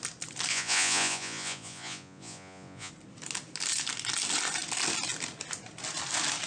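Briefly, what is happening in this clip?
Foil wrapper of a Bowman's Best baseball card pack crinkling and tearing as it is opened by hand, in several irregular bursts with short quieter gaps.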